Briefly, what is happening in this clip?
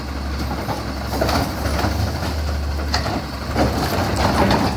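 Automated side-loader garbage truck running at the curb, with scattered knocks and clanks and two short air-brake hisses.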